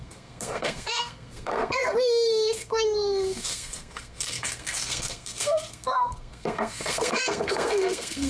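A child's wordless vocal sounds and exclamations, with scattered clicks and rustles of a plastic toy capsule being handled and opened.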